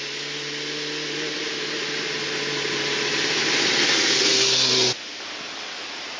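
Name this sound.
motorcycle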